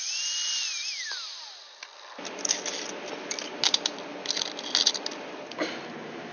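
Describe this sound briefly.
Angle grinder trimming a small mounting bracket.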